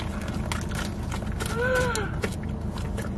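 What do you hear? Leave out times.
A large dog biting and chewing a plain beef patty from a paper wrapper, with scattered wet smacks and clicks, over a steady low hum inside a car.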